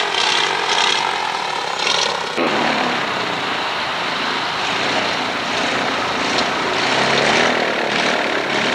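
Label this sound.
airboat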